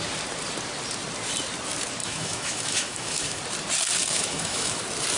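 Fire crackling in the firebox of a brick tower barbecue: scattered small pops, with a louder burst of hiss about three and a half seconds in.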